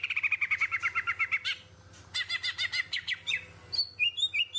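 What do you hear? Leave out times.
Cucak ijo (green leafbird) singing vigorously in a long, varied run of rapid chirps, trills and whistled phrases, broken by short pauses. A faint steady low hum lies underneath.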